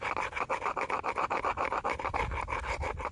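A flint-knapping hammerstone filing down the outside edge of a cow jawbone, stone rasping on bone in a rapid run of short back-and-forth strokes that smooths off its rough edges.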